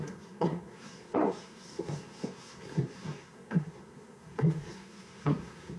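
Kitchen objects being handled: a series of about seven short knocks and clunks at irregular intervals, the loudest about one and a half seconds in.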